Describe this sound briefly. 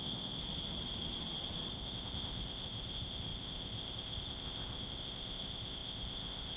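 Crickets chirring in a steady, unbroken high-pitched chorus.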